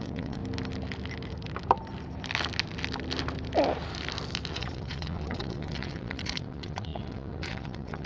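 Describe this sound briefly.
Small crackling and rustling handling noises as a baby grabs and mouths a plush toy, over a steady low hum.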